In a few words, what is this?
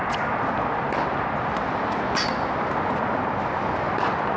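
tennis ball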